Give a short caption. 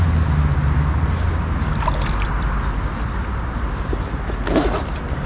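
Creek water running and sloshing around a landing net held in the stream.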